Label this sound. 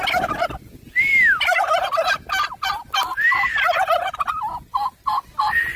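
turkey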